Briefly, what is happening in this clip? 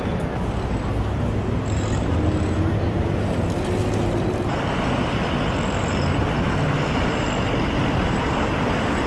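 City street traffic: engines running and vehicles passing.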